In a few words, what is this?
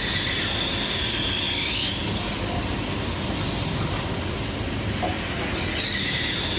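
machine tool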